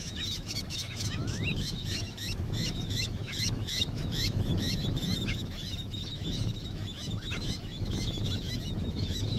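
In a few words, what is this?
bird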